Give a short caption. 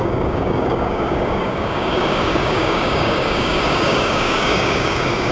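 Automatic car wash heard from inside the car: a steady rumble of wash machinery, with water spray drumming on the windshield and roof.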